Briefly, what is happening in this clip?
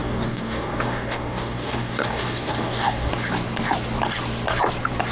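Baseball trading cards being flipped one at a time from one stack to another: faint, irregular clicks and slides of card stock, over a steady low electrical hum.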